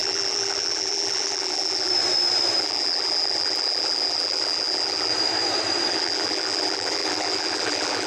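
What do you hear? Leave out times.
Jet engines of a Batik Air Airbus A320 running with a high, steady whine over a broad rushing noise.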